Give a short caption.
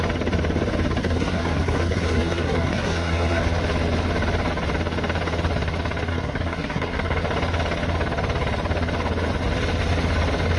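Rescue helicopter's rotor and engines running loud and steady.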